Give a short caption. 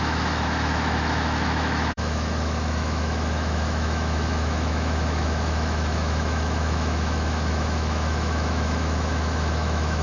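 Diesel engine of a Mack C125 fire pumper running steadily at pumping speed while drafting water and supplying the deck gun.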